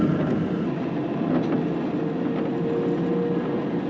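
Tram running along its rails: a steady rumble with a faint steady whine that comes in about halfway, and a couple of faint clicks from the wheels.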